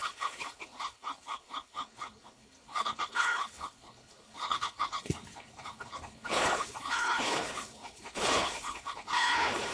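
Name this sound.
chicken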